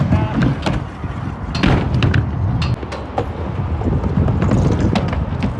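Wheels rolling over skatepark concrete, a steady low rumble broken by scattered knocks and clacks, the loudest about two seconds in.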